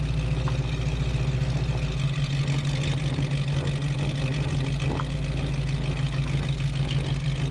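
1969 Ford Mustang's V8 engine and exhaust running steadily at low revs as the car rolls slowly.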